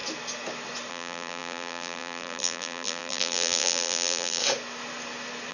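Stick (arc) welding with a rod electrode on steel: a brief strike about two and a half seconds in, then the arc crackles and hisses for about a second and a half before it cuts off.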